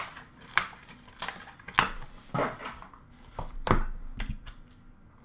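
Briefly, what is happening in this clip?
Trading cards and hard plastic card cases being handled and set down on a counter: irregular clicks, taps and rustling of cards and packaging.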